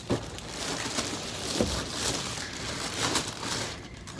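Clear plastic wrapping crinkling and rustling as it is handled, irregular and crackly.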